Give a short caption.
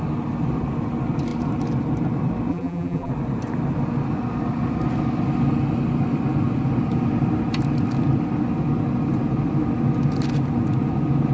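Metal tongs click against a pellet grill's steel grate a few times as bacon-wrapped pieces are set down. Under them runs a steady low mechanical hum that grows louder.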